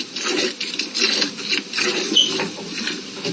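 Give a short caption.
A cat chewing a small raw fish.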